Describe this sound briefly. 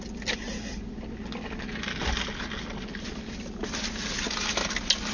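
Eating a paper-wrapped sub sandwich: a bite and chewing.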